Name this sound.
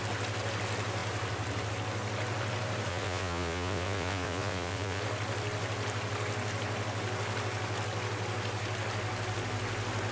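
flowing water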